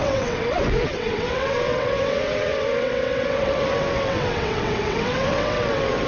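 ZMR250 racing quadcopter's four T-Motor 1806 2300Kv brushless motors spinning 5x4.5 props, a whine of several close pitches rising and falling together with the throttle, with a quick dip and recovery about half a second in. Heard from the camera on board, with a rush of noise under it.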